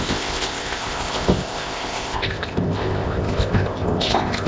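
Kitchen tap running into a stainless steel bowl of strawberries. A little over halfway through, the rush of water gives way to small splashes as hands swish the berries around in the water.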